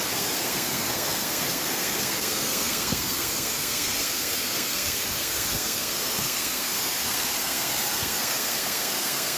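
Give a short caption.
Steady rush of water from a small waterfall and a stream tumbling among rocks.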